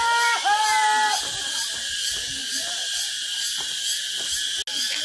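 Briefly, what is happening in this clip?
Steady high-pitched drone of insects in the surrounding forest.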